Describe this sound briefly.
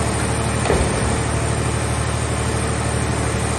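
Hydraulic power unit of a movable car baler running with a steady drone while the press works.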